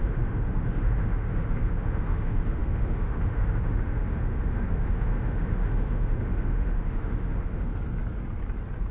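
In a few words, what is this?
traffic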